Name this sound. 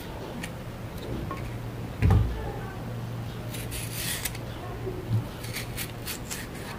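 knife peeling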